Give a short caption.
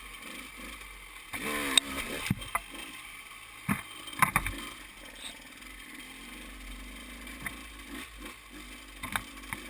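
KTM 200 XC-W's two-stroke single-cylinder engine revving up and down at low trail speed.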